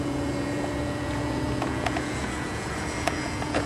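Small RC airplane's motor and propeller droning overhead in a steady tone, with a few scattered sharp clicks.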